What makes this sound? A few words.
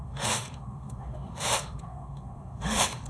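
plastic bag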